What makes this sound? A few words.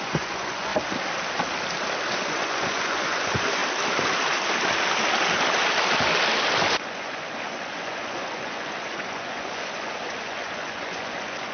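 stream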